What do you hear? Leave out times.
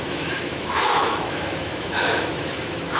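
A man breathing hard from exertion.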